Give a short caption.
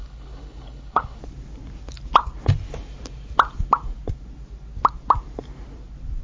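Fast ASMR mouth sounds right at a microphone: wet tongue clicks and lip pops, some single and some in quick rapid-fire runs. A few breaths hit the microphone as short low rumbles.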